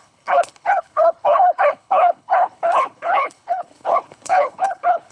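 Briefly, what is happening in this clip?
Beagles baying.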